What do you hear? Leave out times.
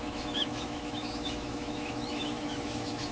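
Electric water pump running with a steady hum as the floor is hosed down, while small cage birds chirp now and then.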